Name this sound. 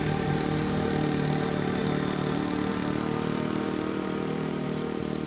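lawn mower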